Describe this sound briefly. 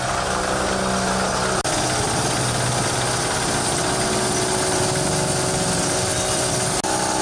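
Engine idling steadily, running the whole time; the sound changes abruptly several times, the pitch and the low rumble shifting from one stretch to the next.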